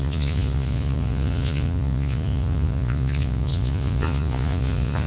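A milk-and-cornstarch mixture poured into a crockpot of soup and stirred in with a wooden spoon: faint liquid sounds and light scattered clicks, over a steady low hum.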